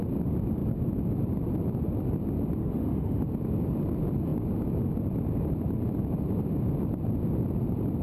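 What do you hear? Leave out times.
Loud, steady rush of airflow buffeting the microphone of a camera on an aircraft in flight, a deep even noise with no clear engine note.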